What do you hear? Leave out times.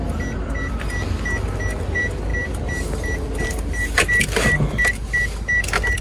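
A car's interior warning chime in a Toyota Calya G beeping rapidly and evenly with the engine off, the kind set off by a key in the ignition or an open door.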